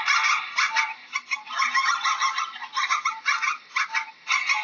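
A flock of domestic fowl calling: many rapid, short, harsh calls overlapping, with a few brief lulls.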